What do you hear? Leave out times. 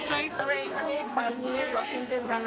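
A man speaking into an interviewer's microphone, with other people's voices chattering around him.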